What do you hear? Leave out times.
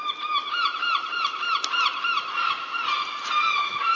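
Herring gulls calling over food.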